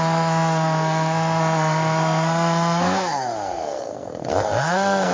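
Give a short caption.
Lightly ported, muffler-modded Echo CS330T top-handle two-stroke chainsaw, tuned slightly rich.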